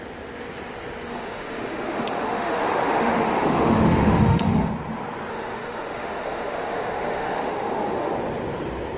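Road traffic passing near the water: a rushing vehicle noise swells to a peak about four seconds in and drops off suddenly, then a softer second swell follows. Two sharp clicks are heard, the second near the peak.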